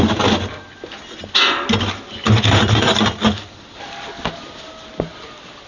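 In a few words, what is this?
drill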